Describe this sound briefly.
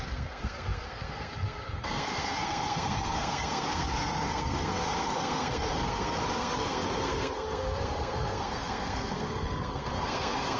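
1/10-scale RC Jagdpanther model tank driving through deep snow.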